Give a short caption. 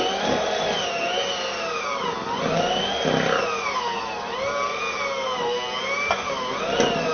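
Electric hand mixer running in a bowl of cheesecake batter as eggs are beaten in one at a time, its motor whine wavering up and down in pitch as the beaters work the batter.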